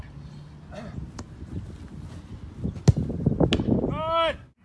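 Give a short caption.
Soccer balls kicked, with sharp thuds.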